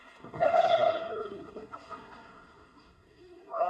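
Small dog whining: long, high cries that fall in pitch, one about half a second in and another near the end.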